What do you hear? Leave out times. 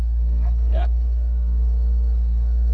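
BMW M Roadster's engine idling with a steady low hum.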